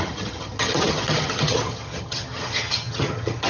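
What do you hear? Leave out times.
Cardboard shipping box being slit along its taped seam and pulled open by hand: an irregular run of scrapes, rips and knocks of cardboard and packing tape.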